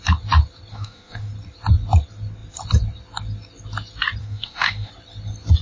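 Irregular clicks of a computer mouse being worked on a desk: a quick run of three near the start, a pair about one and a half seconds in, and scattered single clicks after, over a faint steady hum.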